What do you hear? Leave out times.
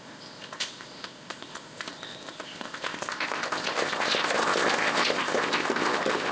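Crowd applauding.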